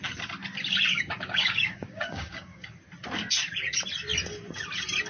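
Budgerigars chirping and chattering in scattered short calls, with one brief sharp, louder note about three and a half seconds in.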